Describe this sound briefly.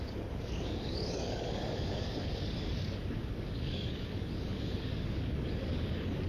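Kyosho Scorpion XXL RC buggy with a brushless motor run by a VESC controller, driving fast on grass.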